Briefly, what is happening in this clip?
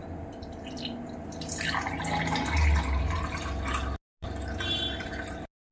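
Aloe vera juice being poured from a steel vessel through a small tea strainer into a glass.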